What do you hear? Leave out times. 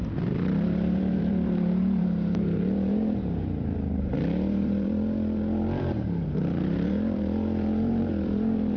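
Four-wheel-drive race ATV engine running hard.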